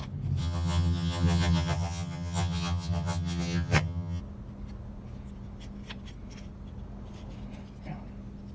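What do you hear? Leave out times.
Quick back-and-forth scraping of a slim hand file against the wood of an old handsaw handle, working out the slot for the blade.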